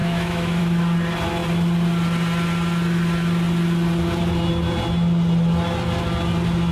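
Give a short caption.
Mirka random orbital sander with an Abranet mesh disc running on a solid hickory slab.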